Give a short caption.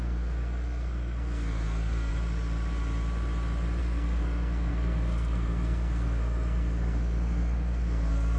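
A heavy engine running steadily at an even speed.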